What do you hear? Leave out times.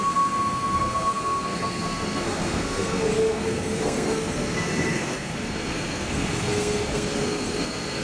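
Passenger train behind Shay geared steam locomotives rolling along a curve.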